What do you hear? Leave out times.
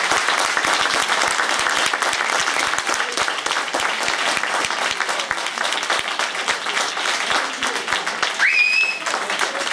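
A crowd of spectators applauding steadily throughout.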